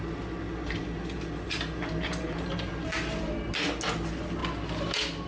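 Kitchen handling sounds: four or five short, light knocks as cauliflower florets and greens are set into a plastic tub and on the countertop, over a faint steady hum.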